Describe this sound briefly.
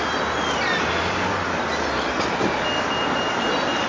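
Seaside beach ambience: a steady wash of noise from the sea and seafront, with short high gull calls here and there.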